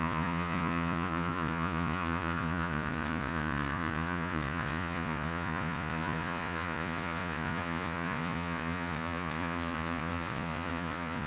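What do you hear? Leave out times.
HO scale model freight train rolling past on the track, a steady clatter of small wheels on rails over a low hum.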